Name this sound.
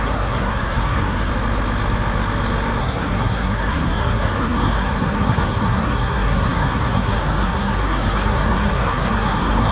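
tractor engine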